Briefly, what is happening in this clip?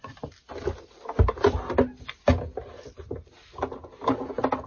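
Paper, lace and embossing plates clicking and knocking as they are laid together.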